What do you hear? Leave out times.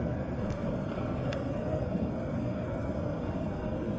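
Propane burner running steadily under a large aluminium pot, with a few sharp clinks of a metal ladle against the pot.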